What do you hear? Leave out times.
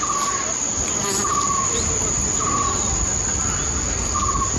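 Calm hillside ambience: a steady high insect drone, with birds calling over it.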